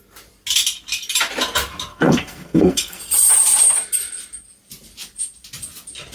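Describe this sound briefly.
Pliers and a large nail clinking, knocking and scraping against a bench vise as the nail is bent and straightened into a belt-buckle shape.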